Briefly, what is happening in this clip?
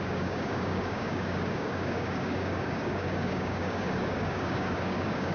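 Kubota combine harvester with a corn header running steadily as it harvests dry corn stalks: a loud, even machine drone with a low engine hum.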